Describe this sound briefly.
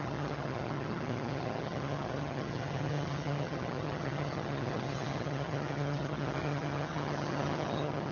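A motorcade of cars, SUVs and minibuses driving past, with steady engine and tyre noise.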